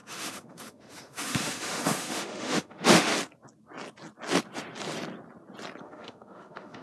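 German Shepherd chewing and gnawing on a chew bone, giving irregular crunching and scraping bursts, the loudest about two and a half seconds in.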